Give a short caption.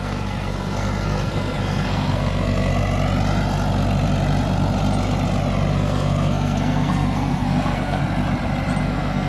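Compact tractor's diesel engine running steadily under load as it pulls a five-tine cultivator through dry soil.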